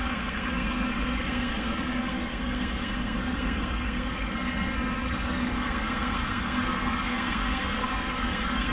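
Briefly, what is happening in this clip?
Steady mechanical drone with a low hum running evenly throughout, with no distinct knocks or voices standing out.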